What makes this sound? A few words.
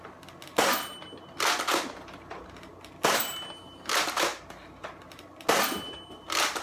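toy blaster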